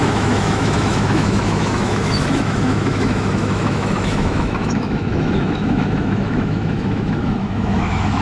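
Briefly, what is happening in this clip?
Heavy diesel engine of an earthmoving machine running steadily under load.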